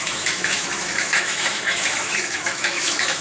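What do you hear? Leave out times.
Tap water running steadily onto a concrete floor while ceramic plates and steel bowls are rinsed by hand.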